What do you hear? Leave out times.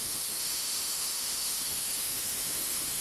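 Angle grinder with a cut-off disc, mounted on a lathe, cutting a groove into a turning metal workpiece: a steady, loud grinding hiss with a faint high whine.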